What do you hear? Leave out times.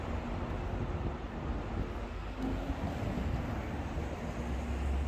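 Steady Manhattan street traffic noise.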